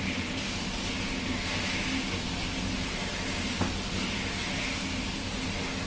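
Water spraying from a handheld shower head onto a gouache painting, washing the paint off the board: a steady hiss that swells and eases as the spray moves across the surface.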